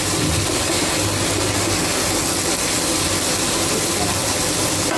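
Chopped vegetables and paneer sizzling as they fry in a nonstick pan, gently stirred with a spatula that scrapes through them. There is a light knock just after the start and a sharp tap of the spatula on the pan near the end.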